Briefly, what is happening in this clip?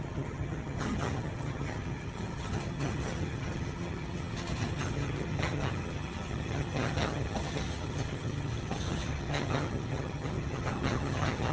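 Freight train wagons rolling past on the viaduct: a steady rumble with repeated sharp clickety-clack knocks from wheels crossing rail joints.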